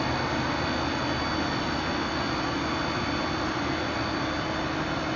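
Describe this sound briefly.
A blown film extrusion line running: the steady whirring of its cooling blowers and drive motors.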